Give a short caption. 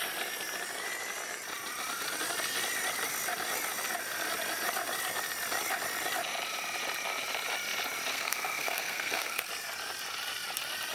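Plastic toy car-carrier truck pushed by hand across a wooden floor, its wheels rolling and rattling, with a whir that rises and falls in pitch as it moves.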